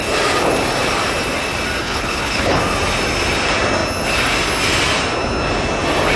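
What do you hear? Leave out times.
Freight train cars rolling past: a steady noise of steel wheels on the rails that swells and eases slightly.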